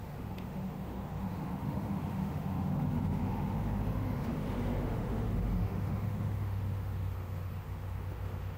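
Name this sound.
rumble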